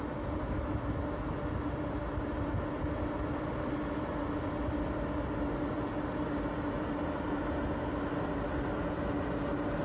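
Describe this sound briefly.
ET41 twin-section electric locomotive starting a heavy coal train, with a steady electric whine over a low rumble.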